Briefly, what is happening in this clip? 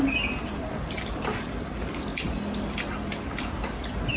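Close-up eating sounds of people eating rice and curry by hand: scattered soft mouth clicks and lip smacks from chewing. Small birds chirp briefly in the background a few times.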